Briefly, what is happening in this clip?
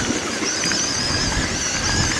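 Amphibious RC stunt car driving on water.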